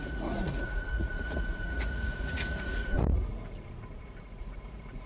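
Low road rumble inside a moving car with a steady high tone, cut off by one loud thump a little over two and a half seconds in; quieter running follows.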